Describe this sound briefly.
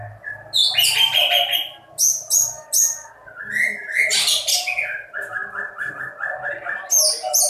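Caged long-tailed shrike (cendet) singing non-stop, stringing together mimicked calls of other birds.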